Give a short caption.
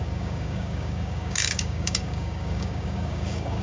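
A steady low rumble with a few short, sharp metal clicks and taps as a brake caliper is handled.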